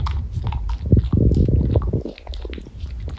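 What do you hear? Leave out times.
A French Bulldog licking and nibbling a bare foot up close: a fast, irregular run of wet smacking clicks over a low rumble.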